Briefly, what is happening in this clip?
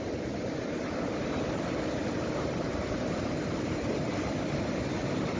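Ocean surf breaking on a beach.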